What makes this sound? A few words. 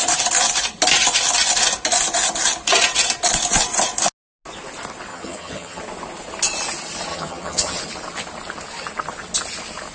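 cooking pot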